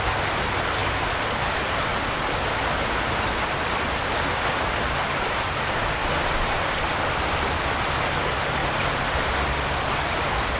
Sewells Road Bridge, Sewells Rd, Scarborough, ON, Canada - Rouge River at Sewells Road Bridge
Recording of the river as cars pass occasionally over the nearby metal bridge.